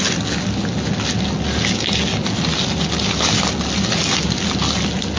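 Soft rustling and crinkling of packaging, with scattered small clicks, as a bracelet is unwrapped and handled.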